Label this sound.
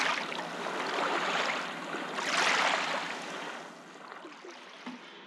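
waves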